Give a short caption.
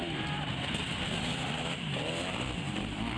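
Many off-road dirt bike engines running at once as a pack of enduro riders passes, revving up and down with throttle and gear changes.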